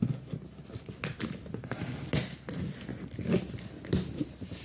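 Cardboard box being pulled open by hand: packing tape and cardboard flaps tearing and crinkling, with scattered sharp snaps, the loudest a little over two seconds in and again about four seconds in.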